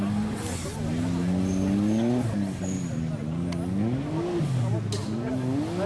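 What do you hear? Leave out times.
Small four-wheel-drive's engine revved up and down again and again as it crawls through a muddy off-road trial section, each burst of throttle rising and falling in pitch. A few short sharp noises come in between.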